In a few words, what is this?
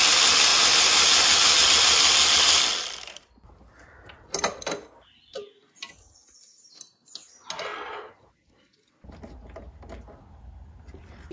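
hand tools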